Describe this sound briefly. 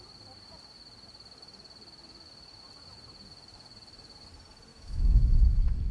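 A steady, high, finely pulsing insect trill, cricket-like, over faint outdoor ambience.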